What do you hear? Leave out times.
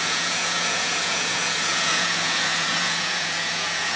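Electric heat gun blowing hot air over heat-shrink wrap: a steady rushing hiss with a low fan-motor hum.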